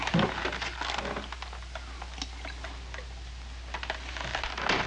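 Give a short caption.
Glass soda bottle handled on a wooden desk: small knocks and rustles as it is lifted and drunk from.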